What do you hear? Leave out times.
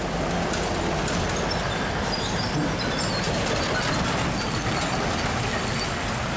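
Road traffic: diesel trucks and motorbikes running past on a winding road, a steady mix of engine and tyre noise.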